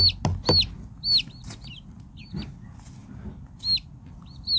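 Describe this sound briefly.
Silkie chicks peeping.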